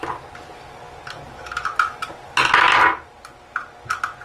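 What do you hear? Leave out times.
Clicks, taps and small knocks from handling a plastic stop/start push-button unit and its wires, with a screwdriver working the terminal screws.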